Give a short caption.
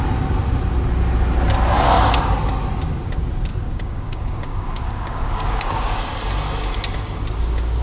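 Car driving, its engine and road noise a steady low rumble heard from inside the cabin through a dashcam.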